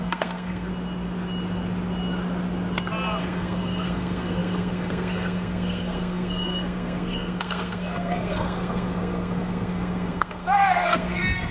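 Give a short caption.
Ballpark background.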